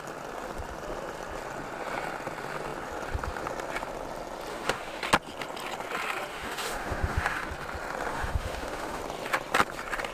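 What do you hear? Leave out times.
Skateboard rolling over a block-paved path, a steady rumbling clatter from the wheels.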